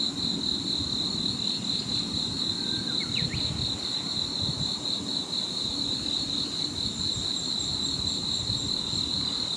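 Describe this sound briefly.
An insect trilling steadily at a high pitch without a break.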